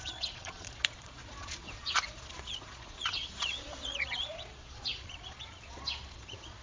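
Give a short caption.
Fowl clucking and peeping on and off, over ducklings splashing and dabbling in a shallow basin of water. There are many short clicks and a steady low rumble underneath.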